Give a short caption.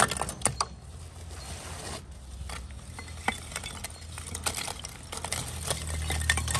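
Metal cooking utensils clinking and scraping against dishes and pots.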